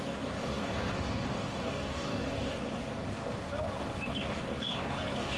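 Steady low rumble of outdoor background noise, with a few faint, short high chirps scattered through it.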